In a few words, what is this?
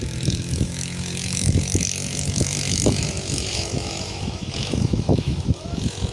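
motor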